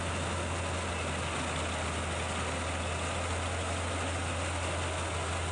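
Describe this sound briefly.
Albach Diamant 850 hp wood chipper running under load while chipping logs and blowing the chips out of its spout.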